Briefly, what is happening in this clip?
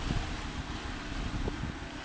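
Outboard motor of a one-person Sea Skate mini speedboat running steadily at speed, a faint low hum under a broad hiss of wind and water, with wind buffeting the microphone.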